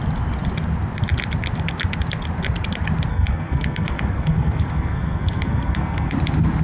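Squirrels cracking and chewing seeds close to the microphone: rapid, irregular crisp clicks, bunched in the middle and again near the end, over a low rumble.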